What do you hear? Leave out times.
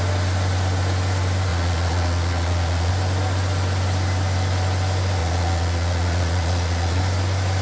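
Case 830 tractor running a Gehl silo blower, with the International 1066 driving a chopper box that feeds chopped corn into it: a loud, steady machinery drone.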